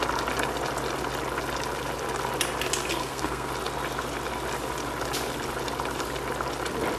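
Steak stew with sliced peppers and carrots simmering in a large aluminium pot, a steady bubbling hiss with a few faint ticks.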